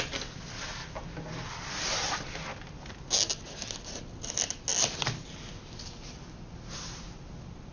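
Rustling of a fabric chair pad and its paper label as they are handled, then scissors snipping the label off. A few sharp snips come about three and four seconds in and are the loudest sounds.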